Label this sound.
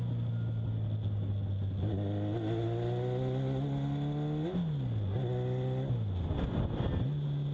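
race car engine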